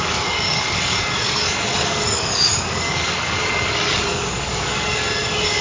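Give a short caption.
KDS 450 flybarless electric RC helicopter in flight: a steady high motor-and-rotor whine that swoops down and back up in pitch several times as the helicopter passes and turns.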